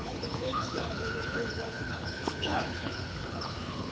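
A siren wailing: one long tone that rises slowly for about three seconds, then falls away near the end.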